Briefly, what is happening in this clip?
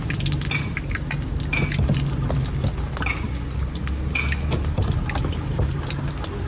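Flat pastries deep-frying in hot oil in an iron karahi.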